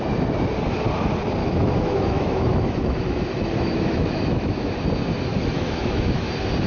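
A train running out of sight in the subway tunnel: a steady rumble with rail noise.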